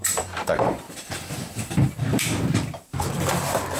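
Handling noise at a desk: cables, plugs and gear being moved and set down, with a sharp knock about two seconds in.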